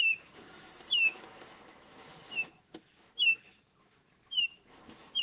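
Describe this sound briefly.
A newly hatched Pharaoh (Japanese) quail chick peeping.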